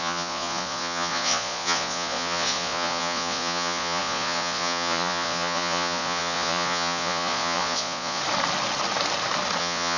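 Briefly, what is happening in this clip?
Jjapagetti black bean noodles and sauce sizzling steadily in a frying pan while being stirred with wooden chopsticks, with a few brief sharp clicks.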